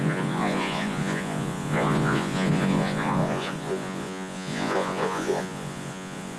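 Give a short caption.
Kayak paddle strokes in calm river water: the blades dip and splash.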